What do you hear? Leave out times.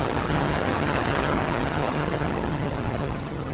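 Sea water washing against shoreline rocks.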